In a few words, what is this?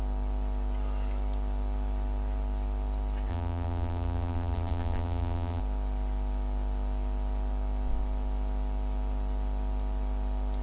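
vehicle engine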